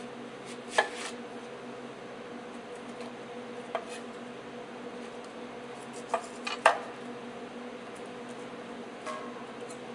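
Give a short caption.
Chef's knife slicing through a white onion and knocking on a wooden cutting board: several sharp, separate knocks at uneven intervals, with a quick run of three.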